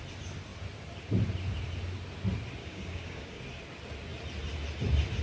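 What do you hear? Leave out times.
Birds chirping faintly in quick repeated series, over intermittent low rumbles and thumps.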